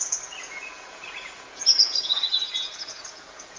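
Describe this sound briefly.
Several birds calling.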